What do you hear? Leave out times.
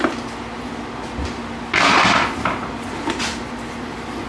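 Handling noise from an inline skate and its frame while the UFS mounting bolts are being taken out.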